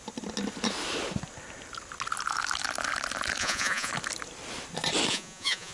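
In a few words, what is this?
pouring liquid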